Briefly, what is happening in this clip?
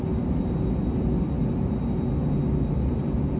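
Cabin noise of an Airbus A321neo taxiing, its Pratt & Whitney geared turbofan engines running at low taxi power: a steady hum and rumble with a faint constant tone.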